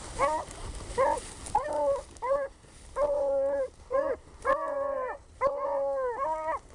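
Beagles giving tongue as they run a line: a string of short, ringing bay notes, roughly one or two a second. Some are drawn out and some overlap as more than one hound sounds at once, and they stop shortly before the end.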